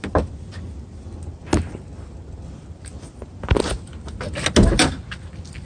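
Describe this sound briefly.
Keys jangling and a car door being handled: a scatter of sharp clicks and knocks at uneven spacing.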